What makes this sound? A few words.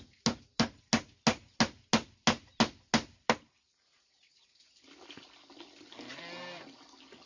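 bamboo strikes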